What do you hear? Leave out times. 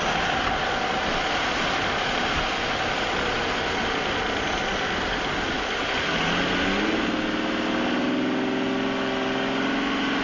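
Vauxhall Omega's 3.2-litre 24-valve V6 (Y32SE) engine with a K&N air filter and custom exhaust, heard close to the intake while driving.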